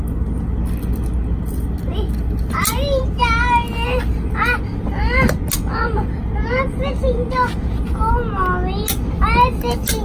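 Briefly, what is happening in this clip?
Several sharp clicks from a Newborn caulking gun's trigger as it is squeezed to run a bead of silicone into a PVC end cap. A high-pitched voice talks in the background through most of it.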